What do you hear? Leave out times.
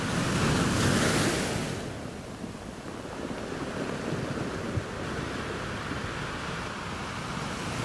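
Gentle sea waves breaking and washing up a sandy beach.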